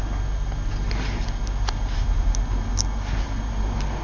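A steady low hum, with a few faint, light clicks scattered through it.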